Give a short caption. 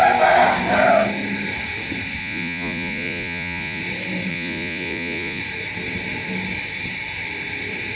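Crickets chirping steadily in a fast, even trill.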